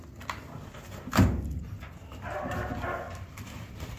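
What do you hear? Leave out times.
Sheet-metal furnace filter rack and a cardboard-framed pleated filter being handled: a few heavy thuds.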